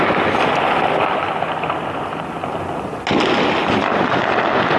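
Heavy gunfire in a street battle, a dense crackling that goes on without a break, with a sudden louder burst of fire about three seconds in.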